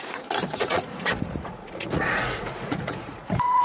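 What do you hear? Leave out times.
Knocks and rustling as bags are loaded and the car is shut and entered.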